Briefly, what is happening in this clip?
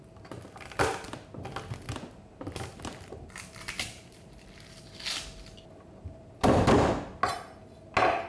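Knife strikes on a wooden cutting board as a garlic clove is minced, irregular.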